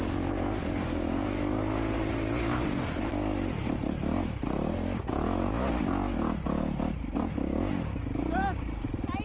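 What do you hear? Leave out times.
Dirt bike engine heard from the rider's helmet camera, revving up and down as the bike is ridden along a rough trail.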